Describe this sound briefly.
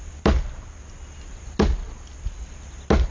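Axe chopping into a tree trunk.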